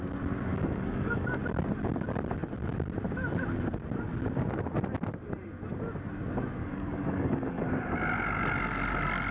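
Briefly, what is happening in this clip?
Sports car engine revving hard with its pitch rising and falling, and tires squealing as the car spins donuts, heard from inside the cabin. The squeal comes in two long stretches.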